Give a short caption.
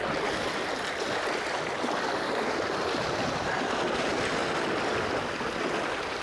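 Sea waves washing against rocky ledges.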